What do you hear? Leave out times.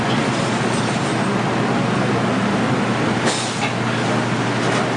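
Steady, continuous rushing roar of a busy restaurant kitchen.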